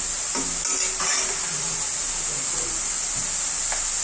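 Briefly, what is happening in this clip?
Grated potato deep-frying in hot oil in a wok, a steady sizzle.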